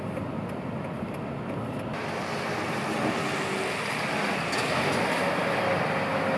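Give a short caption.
Road noise and a car engine running, heard from inside a car in slow traffic.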